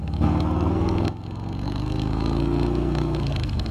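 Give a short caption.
Harley-Davidson motorcycle engine pulling away and accelerating through the gears, its pitch climbing and dropping back at each of several shifts.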